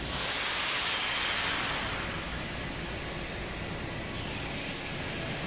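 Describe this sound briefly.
Steady machinery noise from a foundry pouring machine and its moulding line as molten metal is poured into a row of moulds.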